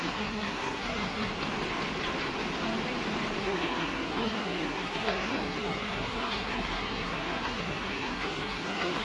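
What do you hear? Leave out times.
Airport moving walkway running: a steady mechanical rumble and hiss from the moving belt, with the hum of the terminal around it.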